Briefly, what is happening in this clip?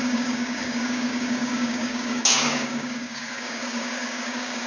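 Electric chain hoist motor running steadily as it lifts the inner pot of a carbonization furnace, a constant whining hum.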